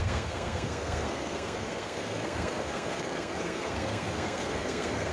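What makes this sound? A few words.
rain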